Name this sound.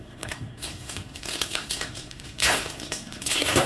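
card pack wrapper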